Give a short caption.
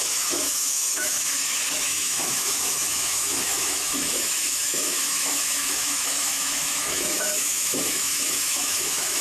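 Chopped onion frying in hot oil in a metal pot: a steady sizzling hiss, with the light scraping strokes of a wooden spoon stirring through it.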